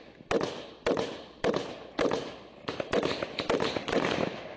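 Rifle gunfire in a firefight: single sharp shots about every half second, then a quicker string of shots near the end, each followed by a fading echo.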